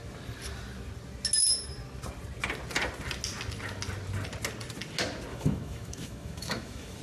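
Metal tooling being handled at a stopped metal lathe: scattered light clicks and knocks, with one bright, ringing metallic clink about a second in.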